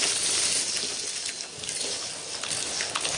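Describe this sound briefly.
Numatic Henry Extra cylinder vacuum cleaner running, its floor head pushed over a shag carpet and sucking up sequins, buttons, beads and glitter, which rattle and click up the wand in quick bursts over the steady motor hum.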